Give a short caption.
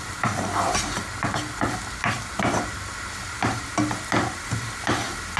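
Butter melting in a nonstick frying pan with a faint sizzle, a knife tapping the pan a few times.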